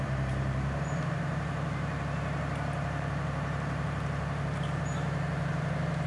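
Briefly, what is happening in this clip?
Diesel engine of a mobile crane running steadily while it holds and positions a bridge span.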